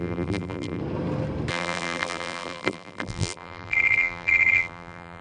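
A car engine running, heard from inside the cabin, then a rush of noise and a few sharp knocks. After that a mobile phone ringtone sounds twice, two short, rapidly pulsing rings about half a second apart, the loudest sound here.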